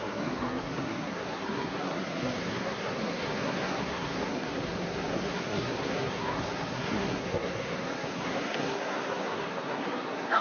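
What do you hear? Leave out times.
Ocean surf breaking on a beach, a steady wash of noise, with wind buffeting the microphone.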